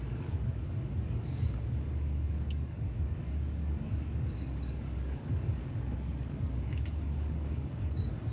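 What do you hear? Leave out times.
Street traffic noise: a steady low engine rumble from vehicles running and passing close by, with scattered short clicks and knocks.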